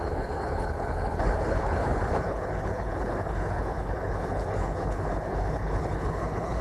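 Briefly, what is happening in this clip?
Diesel-electric locomotives running steadily close by, among them a Belt Railway of Chicago SD38-2 with its 16-cylinder EMD 645 engine, while the train of covered hoppers rolls slowly on the rails.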